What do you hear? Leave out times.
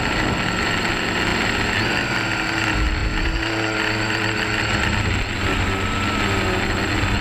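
Quadcopter's four electric motors and propellers buzzing steadily, close to the onboard camera, the pitch rising and falling a little as the craft manoeuvres.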